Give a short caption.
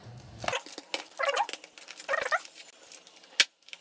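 Sharp plastic and metal clicks and snaps of a laptop's bottom cover being unclipped and lifted off, with two short squeaky sounds early on.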